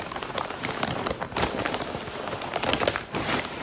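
Clear plastic packaging crinkling and rustling as it is handled, a continuous crackle of fine clicks.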